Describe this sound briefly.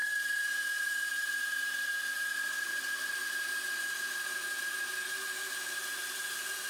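Laguna bandsaw resawing a wide board on edge.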